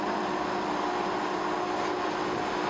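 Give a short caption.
Steady running noise of a moving narrow-gauge train heard from on board: the diesel locomotive just ahead droning, with several steady tones, over the rumble of wheels on the rails.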